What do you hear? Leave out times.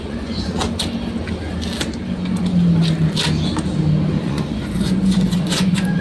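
Young coconut shell being handled and scraped by hand, giving several sharp separate clicks and scrapes, over a steady low hum.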